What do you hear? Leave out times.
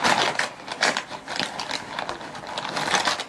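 Hands rummaging through a zipped fabric pencil pouch: a busy run of small clicks and clatters as pens and markers knock together.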